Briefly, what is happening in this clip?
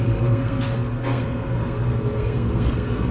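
Steady low hum inside a passenger elevator cab.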